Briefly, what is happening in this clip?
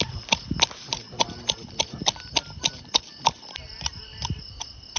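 Pestle pounding fresh ginger in a mortar into a paste.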